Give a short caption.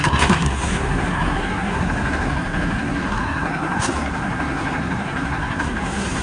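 Front-loading garbage truck's diesel engine revving hard to drive the hydraulic front arms as they lift a bin over the cab and dump it.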